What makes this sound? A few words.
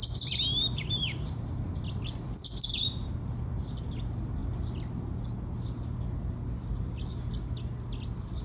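songbird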